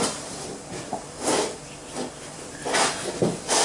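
Putty knife scraping and smoothing glazing putty along a timber window frame: about five short, soft strokes.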